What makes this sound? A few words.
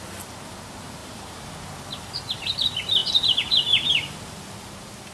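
bird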